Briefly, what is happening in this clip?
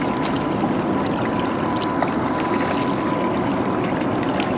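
River water washing and lapping against shoreline rocks, a steady rushing wash, with a faint thin steady tone in the background for most of the time.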